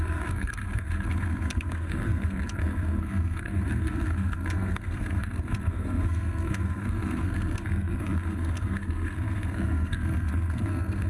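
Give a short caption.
Steady wind rush and deep road rumble from a bicycle riding along a paved road, heard through a camera mounted on the bike's seat post: wind on the microphone and tyre and frame vibration.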